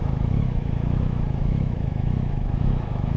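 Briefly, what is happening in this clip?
Yamaha Tracer 9 GT's 890 cc inline three-cylinder engine running steadily at low speed in a slow crawl.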